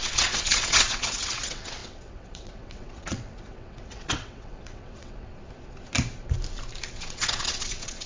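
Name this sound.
card wrapper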